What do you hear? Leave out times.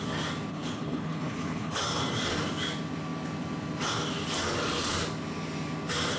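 Water dripping at irregular intervals over a steady low hum in a small tiled room.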